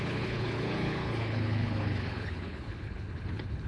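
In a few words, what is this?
UTV engine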